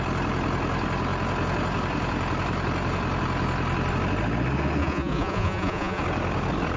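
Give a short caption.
A 1997 Ford F-350's 7.3-litre PowerStroke turbo-diesel V8 running steadily at low revs, heard through the open driver's window.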